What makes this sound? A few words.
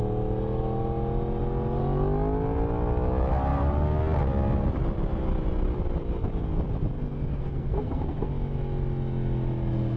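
motorcycle engine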